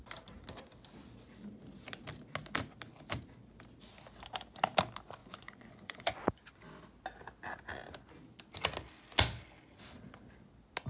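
The casing of a Panasonic RQ-SX32 portable cassette player being fitted back together by hand: a run of light clicks and taps, the loudest a sharp snap about nine seconds in as the lid is pressed shut.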